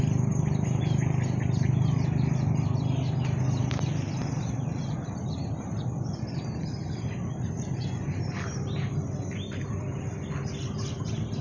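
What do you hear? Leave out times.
Outdoor nature ambience.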